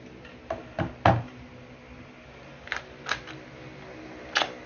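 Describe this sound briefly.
Bosch GBH 2-28 DFV rotary hammer being handled: a run of irregular sharp clicks and snaps, some in quick pairs, as its chuck and switches are worked by hand.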